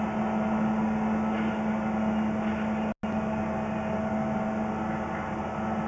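A steady machine hum with a strong constant low tone under a noise haze. The sound cuts out completely for an instant about three seconds in, then resumes unchanged.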